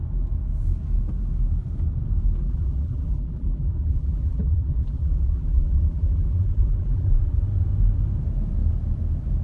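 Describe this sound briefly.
Steady low rumble of a car driving at road speed, heard from inside the cabin: engine and tyre noise.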